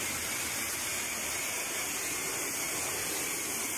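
Self-serve car wash high-pressure wand spraying soapy water onto a car's paint: a steady, even hiss of spray.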